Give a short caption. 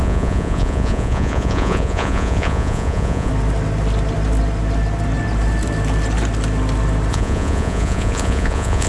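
Excavator's diesel engine running steadily under load, heard from the cab, with the drone and whine of the hydraulics as the bucket works. A few sharp knocks of the bucket on mud and debris.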